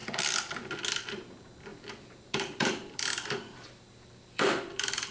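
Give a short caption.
Socket ratchet tightening the rotor mounting bolt of a front-load washer's direct-drive motor.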